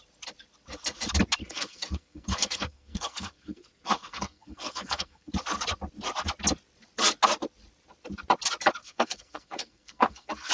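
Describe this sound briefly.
Steel plastering trowel spreading a thin skim coat of Thistle Multi Finish plaster across a wall, in many short, irregular scraping strokes.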